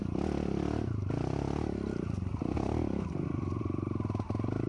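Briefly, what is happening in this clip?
Enduro dirt bike engine revving up and down repeatedly as it is ridden over a rocky trail, with frequent knocks and clatter from the bike over the rocks.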